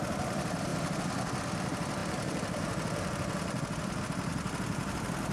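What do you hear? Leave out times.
Go-kart engines running steadily on the track, a continuous mechanical drone with a faint wavering engine tone.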